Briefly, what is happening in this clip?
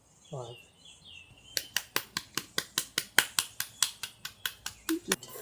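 A hand slaps the back of a halved pomegranate held over a stainless-steel bowl, knocking the seeds out.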